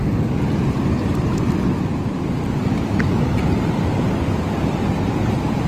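River water rushing, a steady, even noise.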